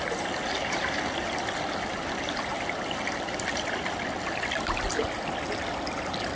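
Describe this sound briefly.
River water flowing, a faint, steady rush.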